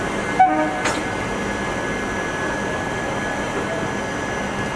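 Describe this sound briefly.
Indian Railways express passenger train running slowly out of a station, a steady rolling rumble with a constant hum.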